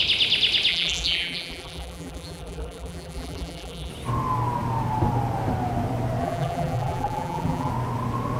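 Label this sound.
songbird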